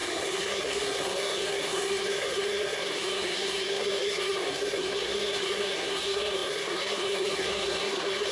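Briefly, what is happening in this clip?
Mahindra SX90 backhoe loader's diesel engine running steadily under load while pushing sand with its front bucket.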